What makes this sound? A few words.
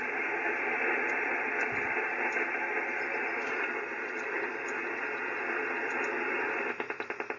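shortwave radio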